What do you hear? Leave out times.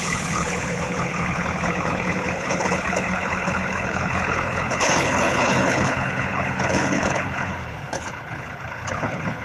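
JCB 3DX backhoe loader's diesel engine running, its pitch wavering up and down as the engine speed changes.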